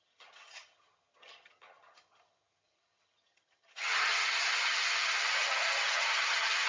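Electric jigsaw switched on about four seconds in and cutting into a thick oak board, running loud and steady. Before it starts, a few brief faint rubbing sounds.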